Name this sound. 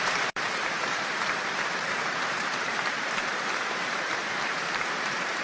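crowd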